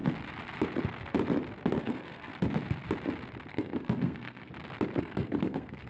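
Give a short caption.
Aerial firework shells launching and bursting in a continuous barrage: sharp bangs one after another, with crackling.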